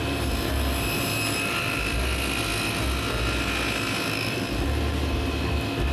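Table saw with a dado stack running steadily with a constant high whine while a small wooden panel is fed along the fence, cutting a groove for a box base.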